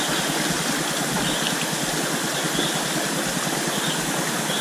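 Steady outdoor background noise, an even hiss with no distinct events, with a few faint high chirps scattered through it.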